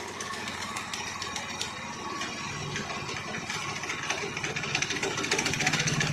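Honda Activa 4G scooter's rebuilt single-cylinder four-stroke engine running with a fast rattle, the revs coming up about two and a half seconds in, held higher for a couple of seconds and dropping back near the end. The rattle is one the mechanic does not like and has not yet traced.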